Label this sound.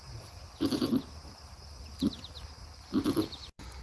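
goat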